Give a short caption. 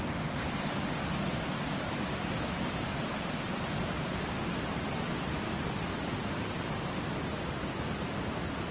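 Shallow river rushing over a low rock ledge and rapids: a steady, even rush of water.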